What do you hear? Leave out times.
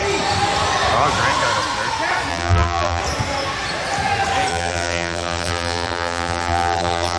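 Basketball game in a large, echoing gym: sneakers squeaking on the hardwood court and a basketball bouncing, over background chatter and shouts from players and spectators.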